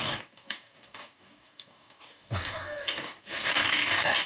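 Hand file, likely a rat-tail, rasping across the edge of a cut steel rose petal to take off the burr: a short stroke at the start, then the loudest filing strokes near the end.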